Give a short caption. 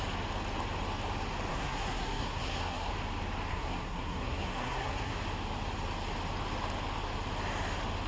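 Steady, unchanging low rumble under an even hiss, with no distinct events.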